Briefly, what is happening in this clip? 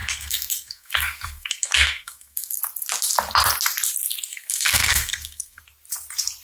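White slime packed with blue foam beads being squeezed, pressed and stretched by hand close to the microphone.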